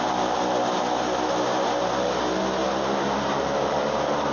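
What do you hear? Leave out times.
De Havilland Canada DHC-6 Twin Otter's twin PT6A turboprop engines and propellers running, heard from inside the cockpit.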